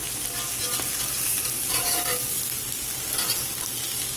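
Ahi tuna burger patties sizzling steadily on a hot ridged grill plate, with scattered clicks and a brief scrape of a metal fish spatula as the patties are turned.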